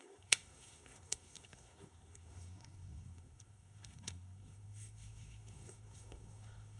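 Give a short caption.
Flat-blade screwdriver and gloved hands working at a plastic heater hose connector and its clamp ring: faint scraping and handling.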